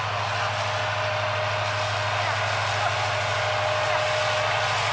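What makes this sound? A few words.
freight train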